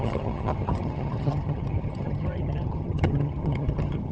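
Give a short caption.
Water moving along a fibreglass bass boat's hull with wind on the microphone, and occasional sharp knocks.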